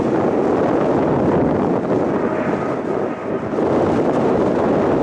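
Jet engine roar of a departing Boeing 777-300ER's two GE90-115B turbofans at takeoff power: a dense, steady roar that dips briefly a little past halfway.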